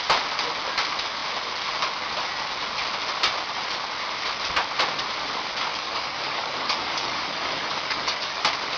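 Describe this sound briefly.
Heavy rain with hail.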